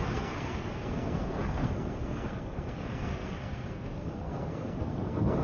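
Wind rushing over the camera microphone and skis sliding over groomed snow during a fast ski descent, a steady rushing hiss. A brief louder thump comes near the end.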